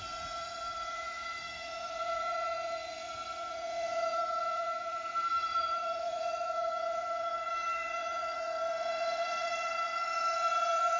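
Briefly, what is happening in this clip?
Federal Signal 2001 DC rotating outdoor warning siren sounding one steady tone at full speed.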